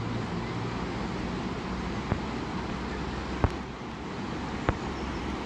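Whitewater of a fast river's standing wave rushing steadily, with a low hum of road traffic underneath and five sharp clicks from the phone being handled.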